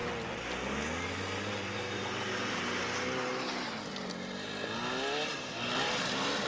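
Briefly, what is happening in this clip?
Two-stroke motorcycle engine revved hard, up and down over and over, while the rear tyre spins in loose gravel during burnouts and donuts.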